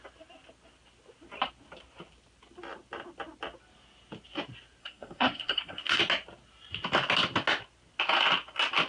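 Paper and plastic rustling with small clicks as documentation is handled and put back into a guitar case, with louder crinkling bursts in the second half.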